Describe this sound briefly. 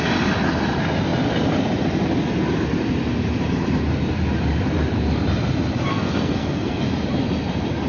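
Freight train cars rolling past at a grade crossing: a loud, steady rumble and rattle of steel wheels on the rails.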